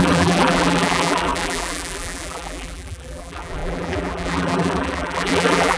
Trégastel, Bretagne, France. - quiet waves [Grève blanche]
Tregastel, Grève blanche.Ambiance très calme sur la plage, quelques voix et mouettes.Petites vagues.
Tregastel, Grève blanche.Very quiet ambiance on the beach.Soft waves.Somes voices and seagulls
5 August 2011, 11:50